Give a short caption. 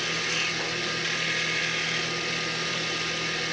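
Wood lathe running with a steady hum while a hand-held turning chisel cuts a spinning wooden rolling pin, a continuous scraping cut.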